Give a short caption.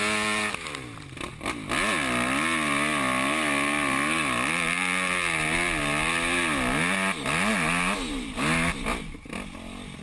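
Off-road motorcycle engine revving up and down hard as it climbs a dirt trail.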